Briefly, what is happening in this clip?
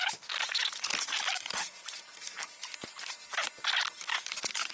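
Close, irregular crinkling, rustling and clicking as a technician handles foil-faced duct insulation, piping and tools in a tight space.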